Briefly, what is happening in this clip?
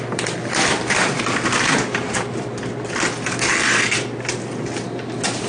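Gift-wrapping paper being torn and crumpled off a box, in repeated bursts of rustling and ripping with short pauses between.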